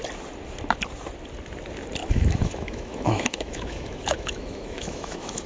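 Shallow seawater sloshing and lapping over a reef flat, with a few short splashes and knocks; a low thump about two seconds in and another about a second later.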